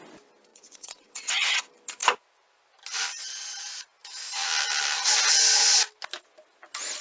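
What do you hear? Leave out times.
A drill boring holes through a plastic canister cap in a few short bursts.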